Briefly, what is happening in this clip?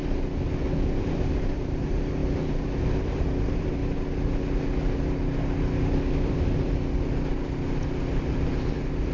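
Aprilia RSV4 1100 Factory's V4 engine holding steady revs at cruise in sixth gear, under heavy wind rush from riding at highway speed.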